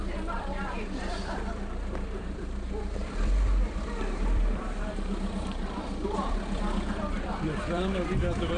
kirchenbesucher auf platz vor kircheen eingang nach der sonntagsmesse im frühjahr 07
soundmap nrw: social ambiences/ listen to the people - in & outdoor nearfield recording